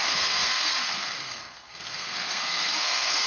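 Electric pitbike's Motenergy ME0913 brushless motor and chain drive revved up on the stand, rear wheel spinning free: a loud high whir that rises, eases off about one and a half seconds in, then rises again.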